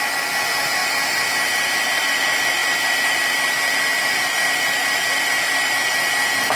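A hand-held hair dryer running steadily with a thin high whine, blowing on freshly applied ink to dry it before heat setting. A couple of short clicks near the end.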